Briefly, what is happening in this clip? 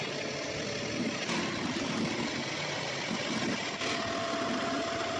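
Pressure washer running, its water jet blasting a washing machine's steel inner drum and plastic outer tub clean of caked dirt; a steady machine drone under the hiss and splash of the spray.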